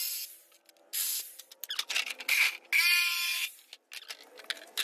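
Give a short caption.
Handheld electric jigsaw cutting plywood blockboard in about four short bursts.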